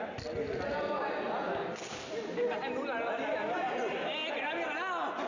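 Several people talking over one another in a large sports hall, with a sharp smack about two seconds in.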